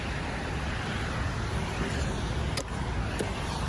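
Steady rumble of road traffic, with two sharp clicks about half a second apart near the end.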